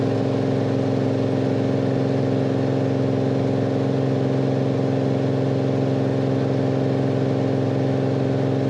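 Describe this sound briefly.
Cirrus SR22's six-cylinder piston engine and propeller droning steadily in flight, heard inside the cabin. It is loud and unchanging, with no change in pitch.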